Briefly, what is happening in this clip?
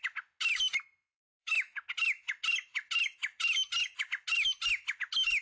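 Grey francolin calling.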